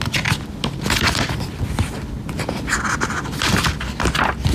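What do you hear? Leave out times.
Pages of a glossy paperback booklet being turned by hand: paper swishing and flapping in short bursts with a few small clicks.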